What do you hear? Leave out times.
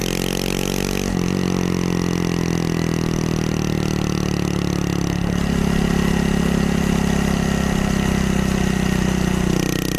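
Honda Monkey 125's single-cylinder four-stroke engine running on the move, its pitch rising, dropping and jumping again and again with gear changes and throttle. Wind rushes over the microphone at times.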